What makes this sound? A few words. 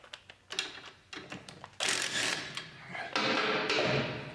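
impact driver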